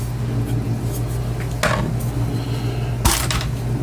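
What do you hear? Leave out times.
Pistol crossbow being handled, its plastic parts giving hard clicks and knocks.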